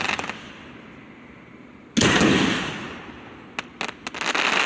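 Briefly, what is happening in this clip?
Aerial fireworks shells bursting overhead.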